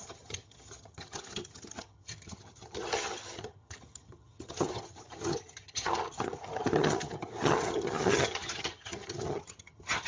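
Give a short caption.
Cardboard toy box being cut and torn open and its cardboard packaging handled, in irregular bursts of tearing and rustling.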